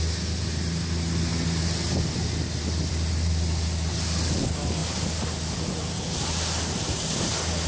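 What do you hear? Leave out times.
Longtail boat's engine running at a steady cruise, a constant low drone, with wind buffeting the microphone and the wake's spray rushing along the hull.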